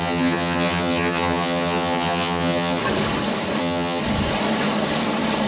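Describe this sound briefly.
Straw-fired Case steam traction engine standing under steam: a steady hiss of steam with a low hum underneath.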